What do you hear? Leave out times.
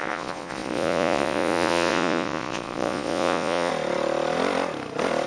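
Dirt bike engine running hard on a motocross track, its pitch stepping up and down as the rider works the throttle and gears.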